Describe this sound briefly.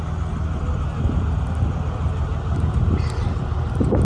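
A motor vehicle engine running at a steady idle, a low even hum.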